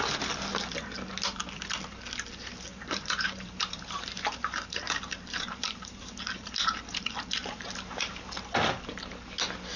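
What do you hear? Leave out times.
Close-miked chewing and biting of fried chicken: wet mouth smacks and sharp little clicks at an uneven pace.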